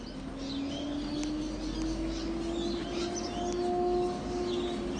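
Small birds chirping in short, scattered calls, over a steady hum that slowly rises in pitch.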